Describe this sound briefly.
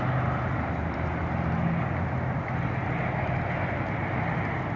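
Steady low drone of a distant engine running under an even rushing hiss.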